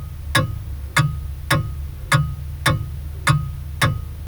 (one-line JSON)
{"title": "Meadow Way, Didcot, UK - pendulum wall clock ...", "date": "2021-05-07 06:00:00", "description": "pendulum wall clock ... olympus ls 14 integral mics ... inside the casing with the door shut ... the clock is possibly 100+ years old ... recorded on possibly my last visit to the house ...", "latitude": "51.60", "longitude": "-1.26", "altitude": "74", "timezone": "Europe/London"}